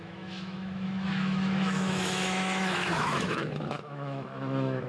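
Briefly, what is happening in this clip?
Škoda Fabia rally car's turbocharged four-cylinder engine revving hard at stage speed, its pitch climbing and dropping over and over through gear changes and corners, with tyre squeal.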